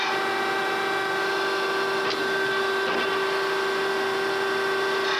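Winslomatic 100C drill grinder running with a steady motor hum while a diamond dresser trues its grinding stone. A gritty hiss of the dresser cutting the stone is heard at the very start and again near the end, with two light clicks in between.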